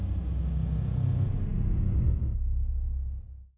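A steady low rumble with a faint thin high tone above it, fading out near the end.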